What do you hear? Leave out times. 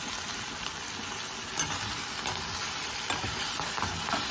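Vegetable chunks and curry leaves sizzling in oil in a kadai while a metal spatula scrapes and clicks against the pan as they are stirred.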